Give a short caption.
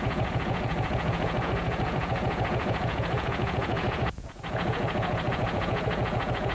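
Lanz Bulldog tractor's single-cylinder hot-bulb engine running with a steady, rapid, even beat.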